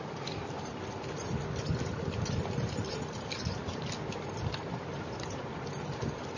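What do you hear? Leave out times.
Scattered light clinks and clicks of a meal being eaten by hand from steel plates and bowls.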